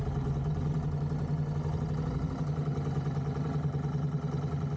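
Royal Enfield Continental GT 650's parallel-twin engine idling steadily.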